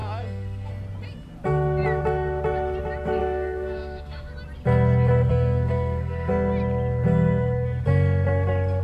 Forgetful Busker, Bethesda Fountain, Central Park, New York, USA - Busker
At The Bethesda Fountain while we munch our lunch this busker seems oblivious that his microphone is unplugged. The crowd don't mind and help him out.
MixPre 3 with 2 x Beyer Lavaliers.